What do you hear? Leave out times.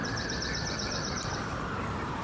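City street traffic noise: a vehicle's tyre and engine noise fading as it passes.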